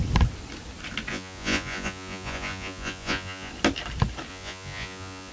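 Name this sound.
cat kneading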